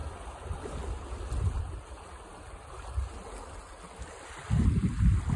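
Stream of fast, turbulent, foaming water flowing down a channel, a steady rushing hiss. About four and a half seconds in, wind starts buffeting the microphone in low rumbling gusts.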